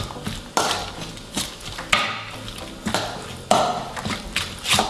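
A metal utensil stirring a wet mixture of grated zucchini, eggs and parsley in a stainless steel bowl, clinking sharply against the bowl's side at irregular intervals of about half a second to a second.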